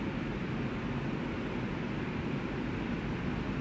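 Six-colour stack flexographic label printing press running: a steady mechanical drone with a thin, steady high whine above it.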